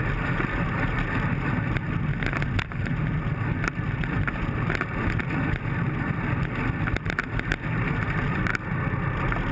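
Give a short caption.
Steady rushing road and wind noise picked up by a camera mounted on a moving bicycle, with many small knocks and rattles as the bike rolls over rough pavement.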